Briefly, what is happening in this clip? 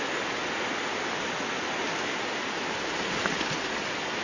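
Steady rush of river water, an even wash of noise without breaks or distinct events.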